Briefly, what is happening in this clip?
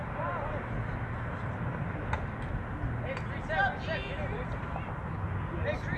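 Scattered shouts and calls from players and people along the sideline, over a steady outdoor wash of noise on an open field.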